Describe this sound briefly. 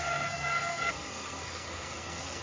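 Wahoo Kickr 2017 direct-drive smart trainer under pedalling, giving its typical high-pitched whine of several steady tones.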